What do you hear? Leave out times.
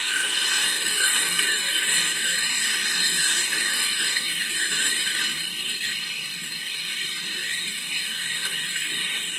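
Handheld gas torch on a disposable cylinder burning with a steady hiss while brazing a joint on refrigerator copper tubing.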